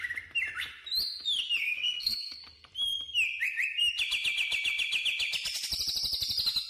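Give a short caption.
Cucak ijo (greater green leafbird) singing loudly in long phrases of fast rattling trills and swooping notes, with brief pauses between phrases.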